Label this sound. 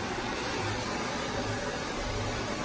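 hair dryer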